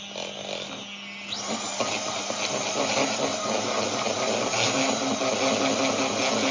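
Electric hand mixer running, its beaters churning cake batter in a plastic bowl: a steady motor whine with the rattle and slosh of the beaters, getting louder about one and a half seconds in.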